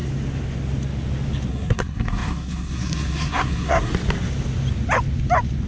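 Toy poodle puppy giving five short, high whines: two about three and a half seconds in and three close together near the end.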